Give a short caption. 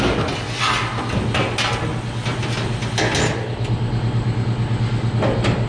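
Loose sheet-metal trunk floor panel knocking and clattering as it is shifted and pressed into place for a test fit, in scattered sharp knocks, over a steady low hum.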